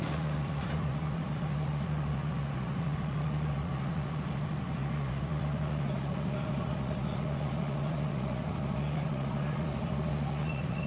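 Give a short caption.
Interior of a CAF Class 3000 diesel multiple unit standing at a platform.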